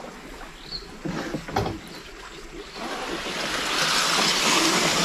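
Wooden canoe moving along a riverbank into overhanging bushes: quiet water noise with a light knock about one and a half seconds in, then a growing rustle of leaves brushing past from about halfway, and a thump at the very end.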